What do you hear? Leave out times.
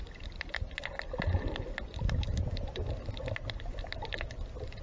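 Underwater sound picked up by a snorkeler's camera.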